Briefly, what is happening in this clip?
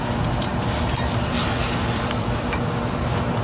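Light metallic clicks and clinks of a wire brake-pad anti-rattle clip being fitted by hand against the pads and caliper of a front disc brake.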